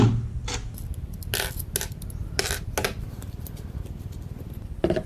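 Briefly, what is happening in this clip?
Scattered clicks and light knocks of a jar of silicone paste being handled on a metal workbench while its screw lid is twisted off.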